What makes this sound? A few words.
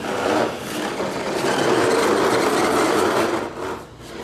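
toy car wheels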